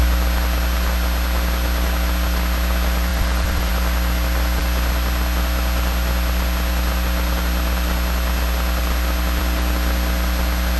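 Steady electrical mains hum with faint hiss from a blank video signal, with no programme sound. The low hum steps up a little under half a second in.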